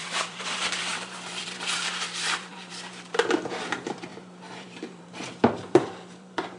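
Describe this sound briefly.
Puppy milk formula being shaken hard in a shaker cup: three spells of rapid rattling and sloshing with short pauses between.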